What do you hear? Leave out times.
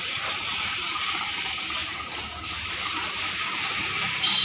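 Sugarcane juice pouring in a steady stream from a metal channel and splashing into a collecting tank.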